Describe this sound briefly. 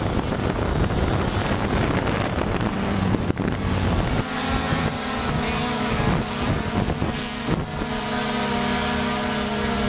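Steady hum of a camera drone's motors and propellers, its pitch shifting slightly and its upper tones fading out and back a few times, with wind buffeting the microphone.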